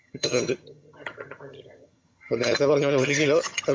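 A metal ladle clinking and scraping against cooking pots while curry is stirred and served, a few sharp clinks, with a person talking over it, the talking loudest in the second half.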